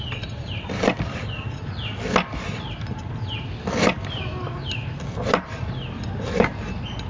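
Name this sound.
cleaver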